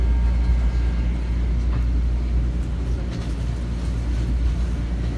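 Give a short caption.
Metro-North M7 electric railcar running, heard from inside the car: a steady low rumble of wheels on rail.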